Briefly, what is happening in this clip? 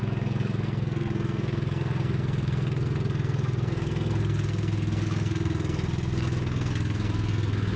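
A boat engine running steadily at a constant pitch.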